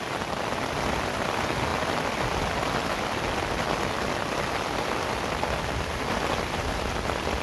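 Fairly heavy rain falling steadily on a taut waterproof tarp flysheet pitched over a tent, the drops hitting the fabric. It grows a little louder about half a second in.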